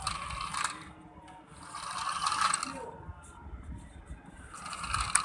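Small geared toy motors of a homemade remote-control toy excavator whirring and rattling in three short bursts as it is driven in spurts across concrete.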